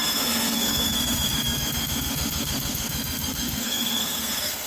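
Electric drill turning a walk-behind mower's engine over by its flywheel nut with the spark plug out, to clear oil from the cylinder. A steady high whine sits over a fast rhythmic pulsing from the turning engine, and the drill stops near the end.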